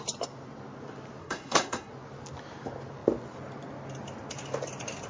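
Scattered clinks and knocks as a block of ice is taken out of a lidded wooden tub and handled on a bar counter, the loudest a little under two seconds in, followed by a run of light ticks near the end.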